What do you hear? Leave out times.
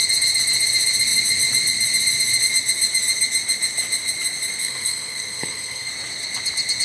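Insects singing: a continuous fast-pulsing high trill that swells and fades, with a few faint light clicks.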